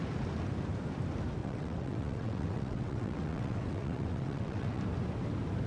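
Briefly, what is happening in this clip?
Steady mix of heavy rain, wind and ocean surf: a dense, even rushing noise, heaviest in the low end.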